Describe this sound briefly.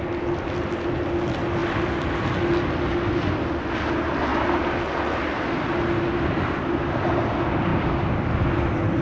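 Jet airliner engines running loud with a steady hum in the roar.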